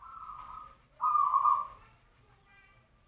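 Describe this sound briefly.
Perkutut (zebra dove) cooing.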